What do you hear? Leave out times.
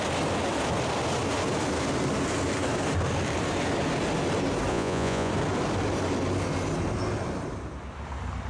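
Freight train of autorack cars rolling past close by: steady wheel-and-rail noise with clickety-clack and high wheel squeal that comes and goes.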